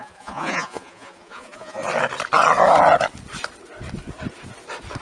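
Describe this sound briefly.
Two German Shepherd puppies play-fighting.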